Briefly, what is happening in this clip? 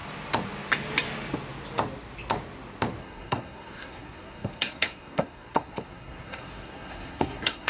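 Heavy meat cleaver chopping crispy roast pork belly on a thick wooden chopping block: a long series of sharp chops, some in quick runs of several strokes, others spaced out with short pauses.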